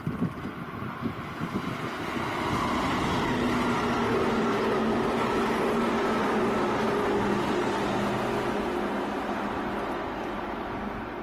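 Tobu 10050 series electric commuter train passing at speed: a loud, steady rush of wheels on rail with a few faint humming tones. It swells about two seconds in and eases off near the end.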